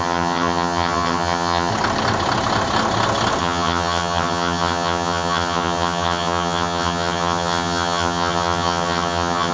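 Diesel engine of a KiHa 22 railcar running steadily as the car moves past close by. The sound cuts in suddenly just after the start.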